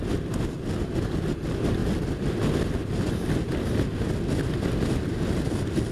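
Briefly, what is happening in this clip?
Steady wind rush on the microphone over the engine and road noise of a touring motorcycle cruising at a steady, moderate speed.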